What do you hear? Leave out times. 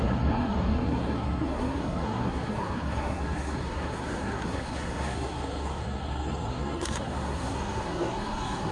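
City street traffic: a steady low rumble of passing vehicles, with indistinct voices of passersby.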